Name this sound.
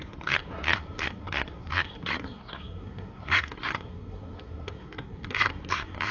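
ratchet wrench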